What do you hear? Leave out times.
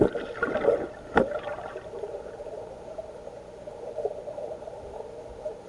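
Muffled flowing river water heard through a submerged camera's waterproof housing: a low, steady wash.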